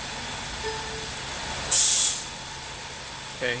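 A 2015 Ford Escape's engine idling with a steady low hum, started for the caster sweep. A short, sharp hiss cuts in about two seconds in.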